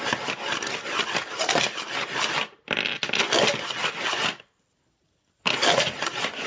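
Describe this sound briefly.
Dice rattling and clattering inside a plastic cup swirled on a table top during dice stacking.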